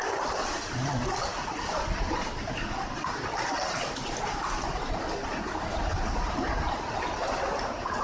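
Floodwater sloshing and swirling around the legs of people wading thigh-deep through it, a steady, fairly quiet watery wash.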